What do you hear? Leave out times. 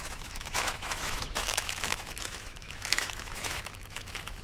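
Footsteps and rustling through dry leaves and grass.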